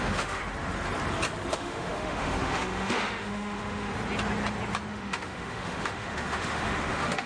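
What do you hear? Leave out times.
Busy street-market ambience.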